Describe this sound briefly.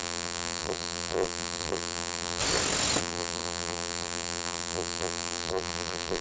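Outdoor insect chorus of crickets: a steady pulsing chirp and a continuous high trill.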